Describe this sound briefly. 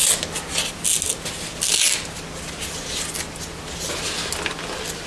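Tape seal being peeled and torn off a cardboard tea tub, with irregular crackles, scrapes and taps of paper and cardboard as the lid is worked off.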